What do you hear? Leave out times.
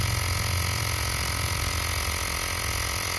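Xiaomi portable electric air compressor running steadily as it pumps up a car tyre, an even, fairly loud mechanical hum that doesn't change.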